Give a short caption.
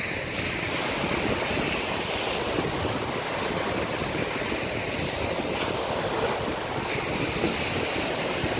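Small ocean waves breaking and washing up a sandy beach.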